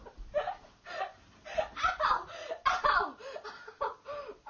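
Girls laughing and giggling in short, breathy bursts while wrestling, with a low rumble of bumping during the first three seconds.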